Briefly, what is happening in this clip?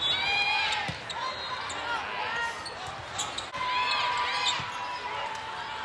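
Volleyball rally sounds in a large hall: many overlapping voices of players and spectators, with the ball being struck and shoes squeaking on the sport court.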